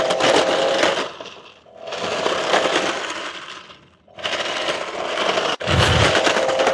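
A toy RC stunt car's electric drive motor and gears whining as it runs, over a dense crackling clatter, in several spurts with brief lulls between them.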